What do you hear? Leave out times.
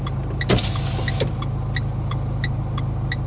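Car cabin with the engine humming steadily and the indicator relay ticking at an even rate throughout.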